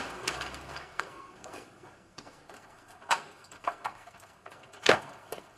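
A scattering of sharp knocks and thuds at irregular intervals, several close together at the start and the loudest a little after four and a half seconds in.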